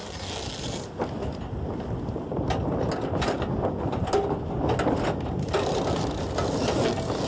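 A sailing yacht's winch being cranked, its ratchet pawls clicking in runs as a sail line is hauled tight, over a steady rushing background.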